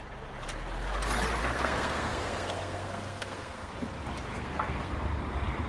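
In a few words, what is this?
vehicle engine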